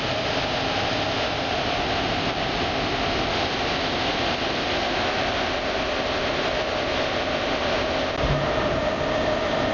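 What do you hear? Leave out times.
Steady hiss with a faint, slightly wavering whine held throughout: the background noise of an open video-link audio line.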